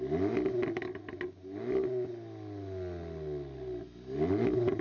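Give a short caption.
Resonator-deleted Audi S3 8V facelift's 2.0 TFSI turbo four-cylinder being revved repeatedly while stationary, in Dynamic mode.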